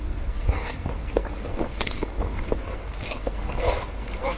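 A person eating spicy instant noodles close to the microphone: irregular wet slurps, smacks and chewing, with several louder hissy slurps between about one and four seconds in.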